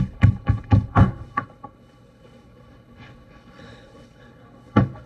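Machete blade striking a stress ball and the hard surface beneath it: a rapid series of sharp knocks, about four a second for a second and a half, then one more knock near the end.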